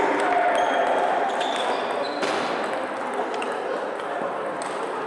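Table tennis balls clicking against bats and tables, with several rallies going at once, over a background of voices in a large echoing sports hall.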